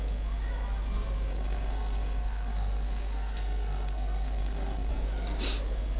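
Scattered faint computer-mouse clicks over a steady low hum. A short pitched sound comes near the end.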